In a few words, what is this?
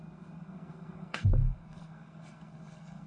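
knocks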